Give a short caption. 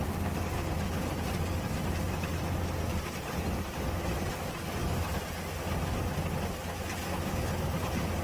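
Kubota DC105X combine harvester running steadily while harvesting rice: its diesel engine and threshing machinery make a constant loud low hum with a thin steady tone over it.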